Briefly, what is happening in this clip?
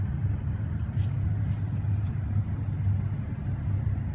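Steady low background rumble.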